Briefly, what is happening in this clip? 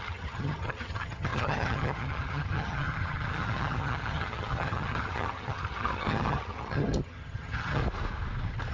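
Wind buffeting the microphone of a mountain bike rider on the move, with a heavy low rumble and tyre noise from the trail. Scattered sharp knocks as the bike rattles over rough ground.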